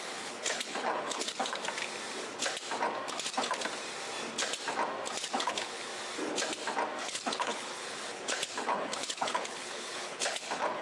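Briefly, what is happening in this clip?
Automatic syringe labeling machine running.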